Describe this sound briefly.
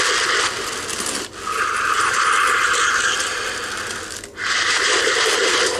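Deep breaths in and out of a plastic bag held sealed over the mouth and nose, rebreathing the same air; the bag crinkles and rustles with each breath.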